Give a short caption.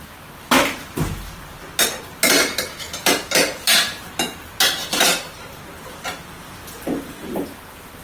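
Metal spoon clinking against the stainless-steel bowl of a Thermomix while a cinnamon stick and lemon peel are fished out of the infused milk.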